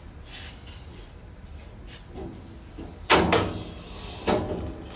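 Two loud metallic clanks about a second apart, each ringing briefly, from a manual sheet-metal box and pan folder being worked by hand, over a steady low hum.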